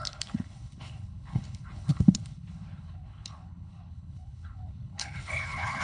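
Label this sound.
rooster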